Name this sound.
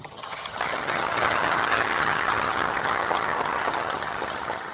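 crowd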